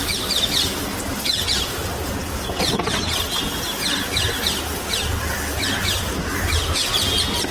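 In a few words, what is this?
water stream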